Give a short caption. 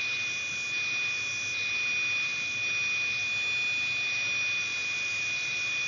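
Bench belt and disc sander with a 100 × 914 mm belt running with a steady whir and hiss and a thin, steady high whine, as a small softwood block is sanded to a rounded shape against the belt.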